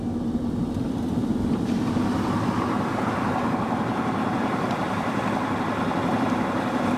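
Car driving, heard from inside the cabin: a steady engine hum under road and wind noise, which grows louder about one and a half seconds in.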